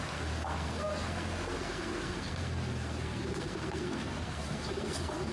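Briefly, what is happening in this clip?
Low cooing and hooting bird calls, with a few faint chirps, over a low steady hum.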